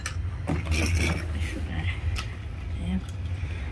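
Beyblade spinning top running in a plastic stadium: a faint steady whir with a few light clicks.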